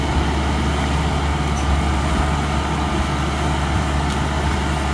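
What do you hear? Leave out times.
CAT D5K XL crawler bulldozer's four-cylinder diesel engine running steadily under load as it pushes soil and brush, with a thin steady whine over the engine drone.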